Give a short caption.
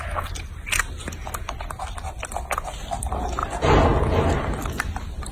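Baby macaque biting into and chewing a peeled orange: many short wet clicks and smacks of chewing.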